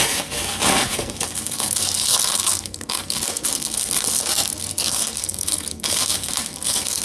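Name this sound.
plastic packaging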